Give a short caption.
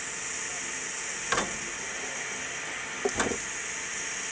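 Steam hissing steadily from a standing steam locomotive.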